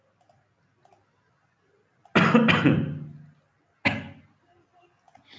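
A person coughing: a quick double cough about two seconds in, then one more cough about a second later.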